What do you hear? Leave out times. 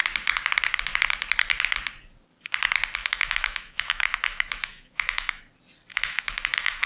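Fast typing on a Womier SK65 aluminium, gasket-mounted mechanical keyboard with pre-lubed linear switches, PE, case and plate foam, and double-shot Cherry-profile keycaps.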